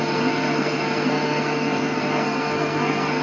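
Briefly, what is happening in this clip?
Electric motor-driven fire pump running at steady speed: a loud, even machine hum with several constant tones that do not change.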